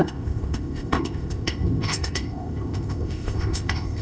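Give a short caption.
Light, irregular metallic clicks and taps of a steel front brake caliper mounting bracket and its bolt knocking against the steering knuckle as the bolt is started by hand.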